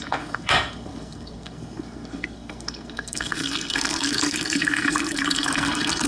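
Pineapple juice pouring from a can in a thin stream into a plastic colander, splashing steadily from about three seconds in. A single sharp knock about half a second in.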